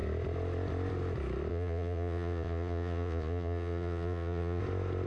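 Suzuki RM-Z250 dirt bike's four-stroke single-cylinder engine running at fairly steady revs while riding, the pitch wavering slightly up and down, heard close to the rear wheel and drive chain.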